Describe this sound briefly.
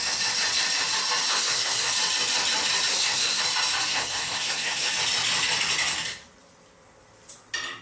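JET wood lathe turning a large bowl blank while a gouge cuts it, making a loud, steady scraping noise.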